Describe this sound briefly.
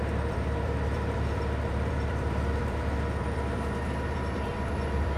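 Inside the cabin of a 1992 Stewart & Stevenson Apollo T-40 transit bus cruising on the freeway: the steady, deep drone of its Detroit Diesel Series 50 EGR inline four-cylinder diesel under load, mixed with road and tyre noise.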